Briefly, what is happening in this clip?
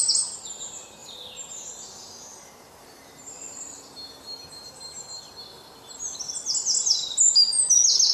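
A bird singing: phrases of rapid high repeated notes.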